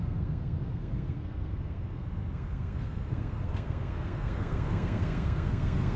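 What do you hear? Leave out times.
Street traffic noise from passing cars and motorbikes.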